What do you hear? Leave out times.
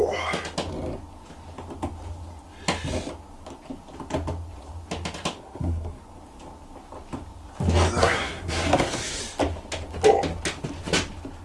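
Shop-made wooden clamps with threaded steel rods being cranked tight on a glued-up board: irregular knocks, clicks and scraping of wood and metal.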